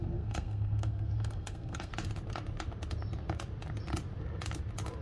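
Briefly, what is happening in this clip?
Wood fire crackling in the firebox of a brick wood-burning cookstove, sawn wooden boards burning. Irregular sharp pops and snaps come thick and fast over a steady low rumble.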